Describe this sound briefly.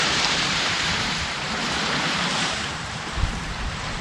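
Ocean surf washing onto a beach.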